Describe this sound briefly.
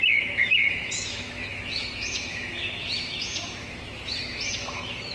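Red-whiskered bulbul singing.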